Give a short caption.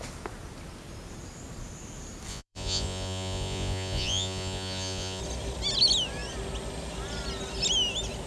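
Birds chirping and calling over a quiet rural roadside.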